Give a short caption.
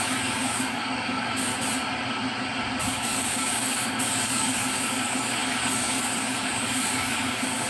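Air spray gun hissing as it sprays thinner over the edge of fresh topcoat, melting the overlap into the original paint.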